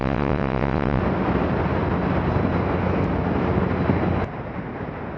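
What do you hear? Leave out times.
Light aircraft engine and propeller droning steadily in flight, with wind rushing over the microphone.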